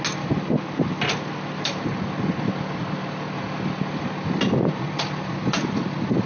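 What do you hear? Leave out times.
Oil drilling rig's engines running steadily, with many sharp metallic clanks and knocks from work on the rig floor and a few louder bangs.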